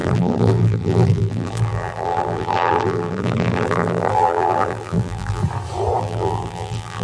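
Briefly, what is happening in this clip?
Lions snarling and calling loudly as adolescents fight over and maul small cubs.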